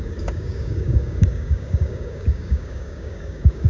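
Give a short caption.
Wind buffeting the microphone: a low rumble with several dull thumps.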